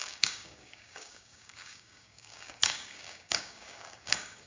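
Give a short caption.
Hands kneading glossy slime packed with foam beads, a steady crackling crunch with many sharp pops.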